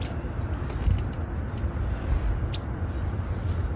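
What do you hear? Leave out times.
Low, steady rumble of wind on the microphone.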